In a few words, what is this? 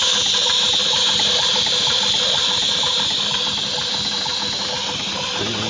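safety valve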